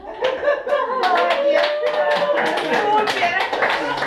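A small group of people applauding by hand, with voices over the clapping. The clapping starts about a second in and carries on dense and irregular.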